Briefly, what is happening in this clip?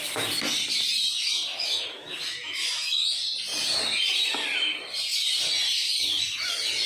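Sparrows chirping over and over, with scattered short knocks and rustles.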